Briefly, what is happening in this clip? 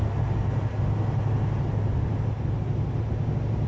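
Heavy truck's engine droning steadily with road noise, heard from inside the cab.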